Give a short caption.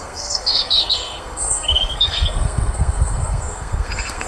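European robin singing: high, thin warbling phrases with quick descending trills, in two bouts with a pause between. Under it runs a steady faint hiss and low rumble of woodland background noise.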